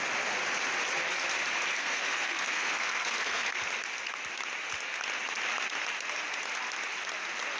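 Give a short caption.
Large stadium crowd applauding: a dense, steady wash of clapping from the stands.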